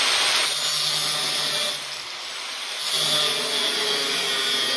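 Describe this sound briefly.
Corded angle grinder with a thin cut-off wheel cutting steel bar, its motor whining at full speed in two long runs with a short let-up and spin-up between them.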